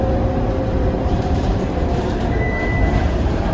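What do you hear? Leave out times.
Scania K230UB city bus under way, its diesel engine and drivetrain giving a loud, steady drone whose pitch slowly rises and falls with road speed.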